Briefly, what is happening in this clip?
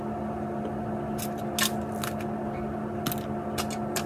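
Boiled crawfish shells cracked and peeled by hand, small irregular clicks and crackles over a faint steady hum.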